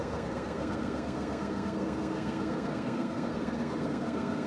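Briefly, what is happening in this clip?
Norfolk Southern EMD GP38-3 diesel locomotive running at low throttle as it rolls slowly toward the listener, its engine steadily growing louder, with a few faint wheel clicks early on.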